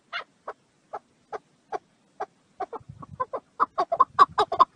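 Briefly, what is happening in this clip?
Partridge calling: long runs of rapid, loud clucking notes.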